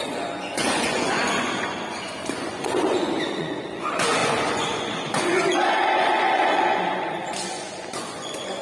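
Spectators' voices in a large hall, broken by a few sharp knocks of a ball-game match, then a burst of crowd shouting about five and a half seconds in that dies away.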